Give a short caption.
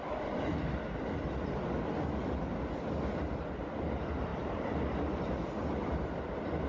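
Keio Line commuter train passing over a level crossing at close range.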